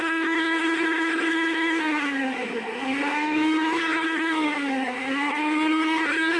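A Philips 750 W mixer grinder's motor runs with a steady whine while grinding whole ginger in its steel jar. Twice, about two and a half and four and a half seconds in, the pitch sags and climbs back as the pulse knob is worked, and near the end the motor winds down.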